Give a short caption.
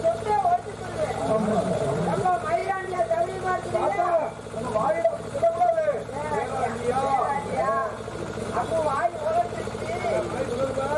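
A man's voice talking loudly and continuously through a stage microphone and loudspeakers, with a steady hum underneath.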